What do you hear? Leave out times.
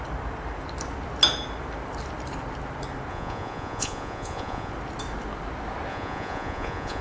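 Light clicks and taps of wooden chopsticks and a bamboo skewer against a small dish as chicken-heart meat is pushed off the skewer.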